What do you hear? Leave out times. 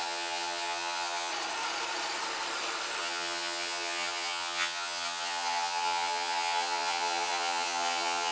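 Old-model iRobot Roomba robot vacuum running on carpet.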